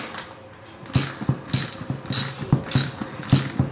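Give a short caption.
Socket ratchet wrench clicking as it tightens the bolt through the dumbbell's shaft. A few scattered clicks come first.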